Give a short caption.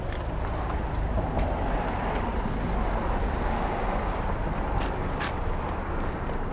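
Roadside traffic noise heard while walking.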